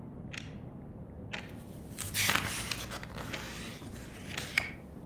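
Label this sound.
clock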